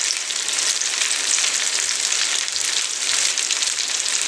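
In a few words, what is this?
food sizzling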